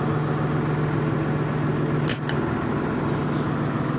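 New Holland TM140's six-cylinder diesel engine idling steadily, with a sharp click a little past halfway and a fainter one just after it.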